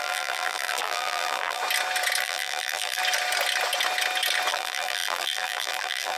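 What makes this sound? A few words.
wrench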